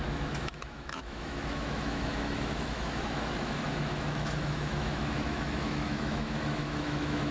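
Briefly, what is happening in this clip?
Diesel engines of a CrossCountry Voyager multiple unit running with a steady hum as the train moves through the station.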